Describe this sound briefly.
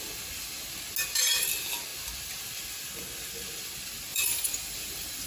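Metal kitchen tongs clicking and tapping as slices of fried döner meat are picked up and laid on a ceramic serving plate.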